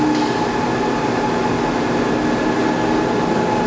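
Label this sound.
CNC machine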